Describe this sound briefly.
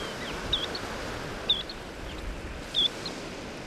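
Small shorebirds giving many short, high chirping calls, scattered irregularly, over the steady wash of surf.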